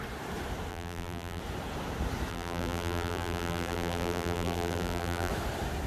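Small waves breaking and washing up a sandy beach, a steady surf hiss that swells a little about halfway through, with wind rumbling on the microphone.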